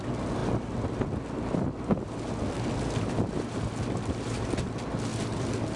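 A fishing boat's machinery running steadily with a low hum, under wind buffeting the microphone and sea noise, with a single knock about two seconds in.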